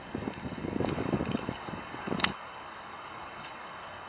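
Wind buffeting the camera microphone in irregular low rumbling gusts, ending in a single sharp click about two and a half seconds in, after which only a faint steady outdoor hiss remains.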